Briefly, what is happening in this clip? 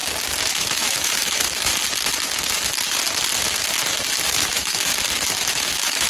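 Smoky bamboo fireworks, a bamboo-pole rig of crackers spraying sparks from many arms, crackling continuously as a dense, even stream of tiny pops with no pauses or single loud bangs.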